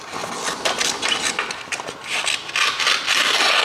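Scissors of a Leatherman Charge+ TTI multitool cutting: a few faint snips, then louder rustling cuts from about two and a half seconds in.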